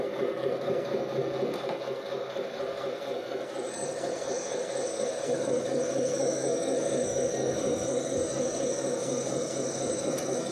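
The electric hydraulic pump of a LESU 6x6 RC tipper truck running steadily with a whining hum while it raises the dump bed. A thin high whine joins about four seconds in.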